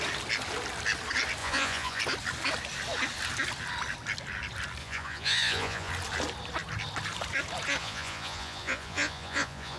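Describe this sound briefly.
Ducks quacking repeatedly: a quick, irregular run of short calls.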